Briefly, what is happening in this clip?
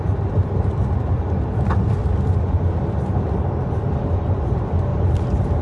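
Steady low rumble of a motor vehicle on the move, with a few faint clicks.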